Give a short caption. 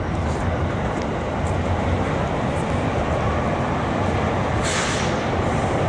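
A train passing on the rail line alongside the park.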